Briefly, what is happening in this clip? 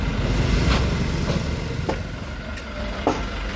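Old truck's diesel engine running steadily at a low rumble.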